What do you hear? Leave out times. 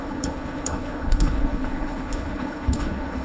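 Irregular light clicks of a computer mouse and keyboard as a 3D model is edited, over a steady electrical hum.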